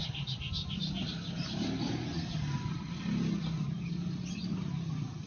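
A motor engine hums steadily at a low pitch that wavers slightly, with a few sharp knocks just at the start.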